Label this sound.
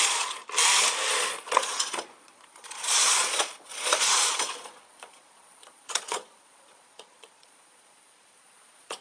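knitting machine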